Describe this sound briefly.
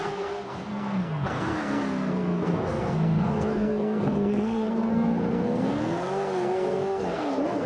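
Mid-engined Ford V8 of a De Tomaso sports car driven hard through tight bends.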